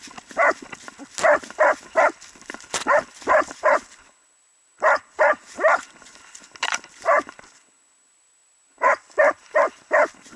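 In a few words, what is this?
dog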